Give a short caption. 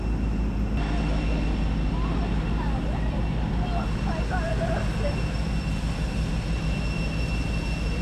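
Steady jet whine and low drone of aircraft on an airport apron.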